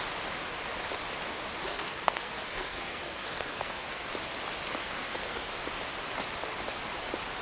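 Steady rushing hiss of a small woodland stream, with scattered light crackles of dry leaves underfoot.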